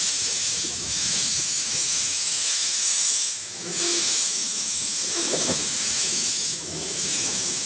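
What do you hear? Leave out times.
Small narrow-gauge steam locomotive running slowly.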